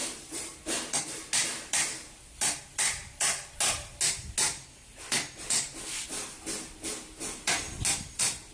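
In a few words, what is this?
hammer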